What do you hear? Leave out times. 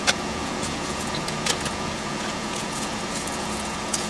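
Light clicks and rattles of small metal parts and hardware handled on a workbench, over a steady background hum.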